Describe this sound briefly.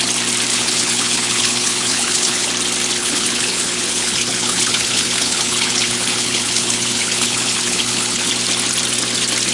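Water running and bubbling steadily into a goldfish tub, with a steady low hum underneath.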